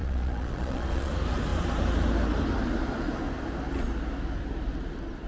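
Street traffic noise, a hiss that swells and then eases off as a car goes by, over a steady low rumble of wind on the microphone.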